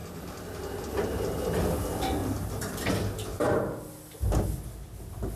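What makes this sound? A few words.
elevator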